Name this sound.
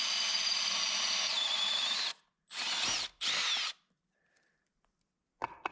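power drill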